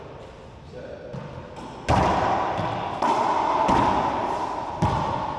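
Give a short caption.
Racquetball rally in an enclosed court.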